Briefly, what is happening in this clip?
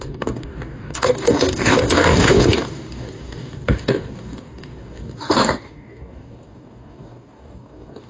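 Metal pot and cookware clattering as cut potatoes are tipped into a steel pot of water.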